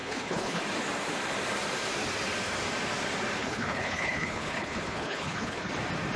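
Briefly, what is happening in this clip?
Diesel passenger trains moving through a covered station: a steady, dense din of engines and wheels on rail.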